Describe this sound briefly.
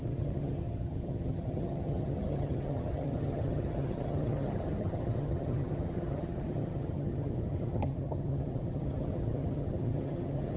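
Steady low rumble on the top deck of a RoRo container ship under way: wind over the deck and the ship's machinery.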